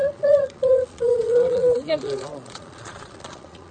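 A child humming a short tune with closed lips: a few short notes, then one longer held note that ends about two seconds in.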